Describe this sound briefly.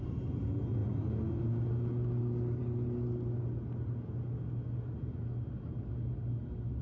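Turboprop airliner's engines droning steadily inside the cabin as the aircraft moves along the runway.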